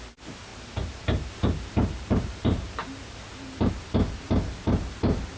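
Hammer blows on a wall: two runs of sharp knocks at about three a second, about seven, then five more after a short pause, with a few fainter knocks near the end.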